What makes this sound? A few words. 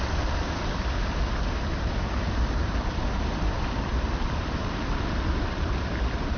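fountain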